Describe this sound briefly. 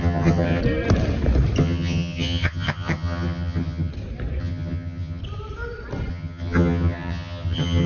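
Indoor soccer on a hardwood gym floor: a ball is kicked and thuds off the floor again and again, amid players' and onlookers' voices echoing in the hall.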